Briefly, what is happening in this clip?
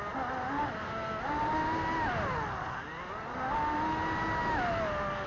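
RC boat's motor heard through the onboard camera, its whine rising and falling in pitch with the throttle, over the rush of water against the hull.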